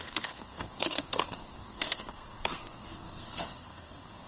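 Scattered light clicks and taps of a spoon and stainless steel bowls being handled at a table, over a steady high-pitched chorus of insects.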